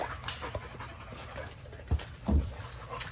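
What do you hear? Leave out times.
American bully dog panting steadily.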